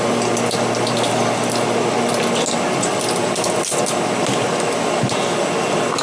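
Snow crab shell being cracked and picked apart by hand: a few scattered sharp clicks and cracks, the loudest about three and a half seconds in.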